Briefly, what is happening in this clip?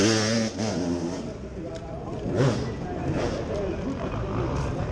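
Enduro motorcycle engine revving hard as the bike passes close by on the dirt track.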